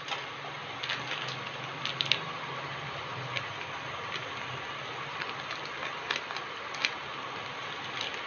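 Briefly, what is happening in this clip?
Prawn masala curry simmering in a pan, its thick surface bubbling with small, irregular pops, over a steady low hum.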